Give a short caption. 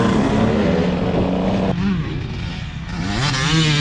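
Dirt bike engines revving as the bikes ride off.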